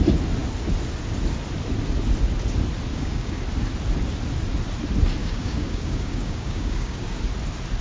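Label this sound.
thunderstorm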